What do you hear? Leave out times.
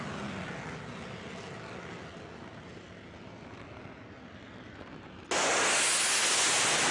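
Jet fighters launching off an aircraft carrier's catapult: a loud jet-engine roar that starts suddenly and fades as the jet moves away.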